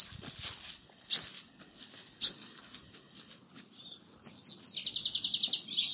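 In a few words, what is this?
bird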